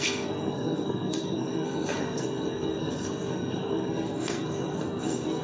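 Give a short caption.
A knife cutting through cooled lapsi in a steel plate, with a few light clicks where the blade meets the steel, over a faint steady hum.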